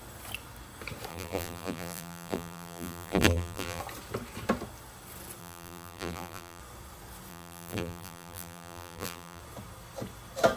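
Broccoli florets being dropped into a stainless steel pot: scattered light knocks and taps against the metal, the loudest about three seconds in and again near the end.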